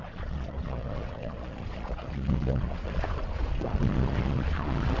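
Wind buffeting the microphone, over the splash and wash of shallow sea water around someone wading.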